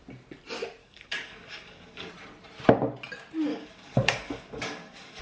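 Kitchen clatter of cutlery and dishes: a fork clinking on a plate and crockery being handled, with two sharp knocks about two and a half and three and a half seconds in.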